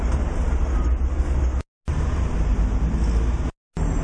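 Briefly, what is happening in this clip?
Hong Kong double-decker tram running: a steady low rumble with general noise over it, cut off by four brief silences.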